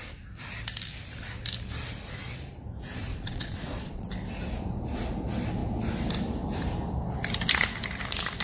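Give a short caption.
Aerosol spray-paint can hissing in many short bursts.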